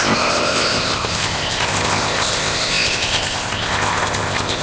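Brushless electric motors of 1/8-scale RC buggies whining and wavering up and down in pitch with the throttle, over gravel spraying from their tyres, with a few sharp clicks of flung stones.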